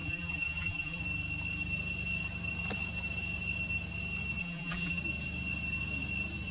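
Steady high-pitched insect drone that holds one unchanging pitch throughout, over a steady low rumble, with a couple of faint clicks around the middle.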